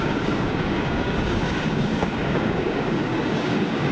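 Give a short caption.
Passenger train running along the track, a steady loud rumble of wheels on rail mixed with wind noise, heard through an open carriage window.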